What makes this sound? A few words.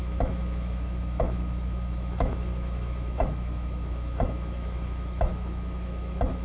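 ticking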